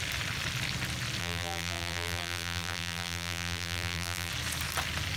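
Marinated chicken pieces frying in hot oil in a pan: a steady sizzle with a few sharp pops of spattering oil.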